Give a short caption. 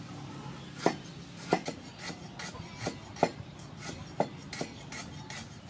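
Cleaver slicing lemongrass stalks on a round wooden chopping block.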